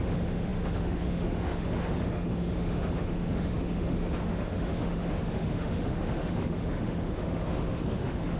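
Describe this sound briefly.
Wind blasting across the microphone over the steady drone of a bass boat's outboard engine held at top speed, about 69 mph.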